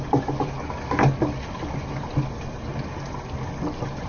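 Kitchen tap running as hands wash under the stream, with a few short knocks and clinks in the first second and a half.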